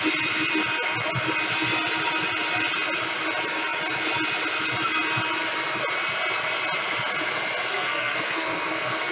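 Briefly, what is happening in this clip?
Handheld craft heat gun running steadily, its fan blowing with a faint even motor hum underneath.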